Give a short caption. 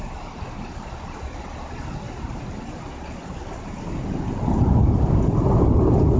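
Rain falling steadily during a thunderstorm, with low thunder rumbling.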